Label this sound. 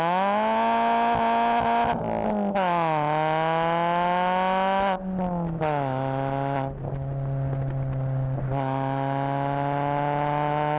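car exhaust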